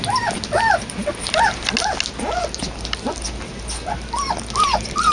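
Labrador puppy whimpering: about a dozen short, high, squeaky cries, each rising and falling in pitch, with a few sharp clicks about two seconds in.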